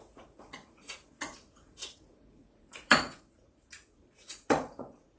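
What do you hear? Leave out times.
Metal chopsticks and a spoon clicking and tapping against ceramic bowls and plates at a meal, in an irregular run of light clinks.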